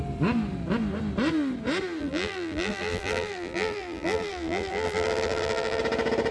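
Stunt motorcycle engine revved in quick throttle blips, about two a second. It is then held at high revs for about a second and a half before dropping back near the end.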